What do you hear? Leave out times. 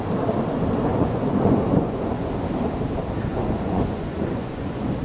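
Thunder rumbling.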